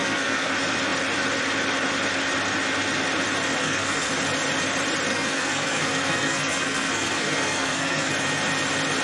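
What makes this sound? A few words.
lathe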